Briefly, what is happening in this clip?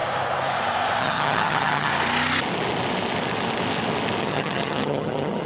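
Mercedes-AMG G 63's twin-turbo V8 running as the SUV drives, with tyre and wind noise, in several abruptly cut shots.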